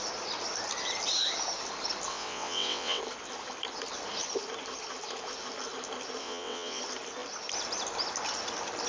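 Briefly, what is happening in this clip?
Garden outdoor ambience: a steady soft hiss with scattered short, high bird chirps.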